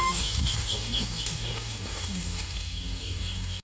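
A held bamboo flute note ends about a third of a second in. Then chickens cluck, with repeated high falling peeps at about four or five a second. The sound drops out briefly just before the end.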